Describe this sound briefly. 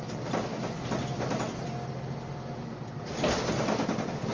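Inside a city bus: its engine running steadily as it moves through traffic.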